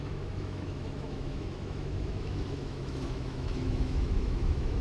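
Strong wind buffeting the camera microphone: a low rumble that gets louder near the end, over the wash of surf on the jetty rocks, with a steady low hum underneath.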